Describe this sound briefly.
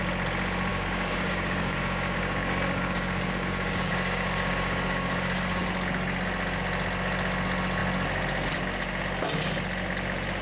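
Compact tractor engine running steadily while it works its front loader carrying a heavy axle, the engine note shifting to a different speed a few times.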